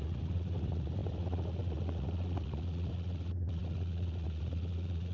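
Helicopter in flight, heard from inside the cabin: a loud, steady drone of rotor and turbine engine with a constant low hum.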